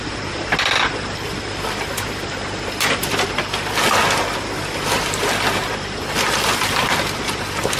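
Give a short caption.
Thin split bamboo strips rustling and clicking against one another in irregular bursts as they are gathered up by hand.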